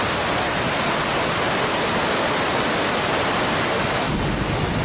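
Dam floodwater rushing and churning in a steady, loud roar. About a second before the end the sound changes, with more low rumble coming in.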